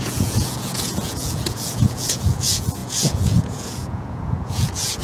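Garbolino UK1 Evo 16-metre carbon pole being shipped out, its sections rubbing as they slide through the hands in a run of short, irregular strokes. The strokes pause about three and a half seconds in, then start again.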